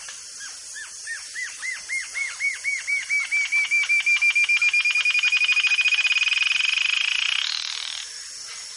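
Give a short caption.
Yellow-billed jacamar singing: a run of high notes, each rising and falling, that speed up and climb in pitch into a fast trill and end on an upward-sliding note.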